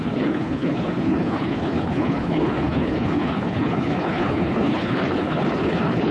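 Steam-hauled mail train running on the rails: a steady rumble with a clickety-clack rhythm, heard through an old 1930s film soundtrack.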